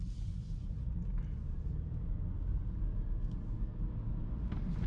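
Inside the cabin of a BMW 320i (F30) on a wet road: the turbocharged four-cylinder engine and road noise make a steady low rumble as the car is driven for another slide attempt.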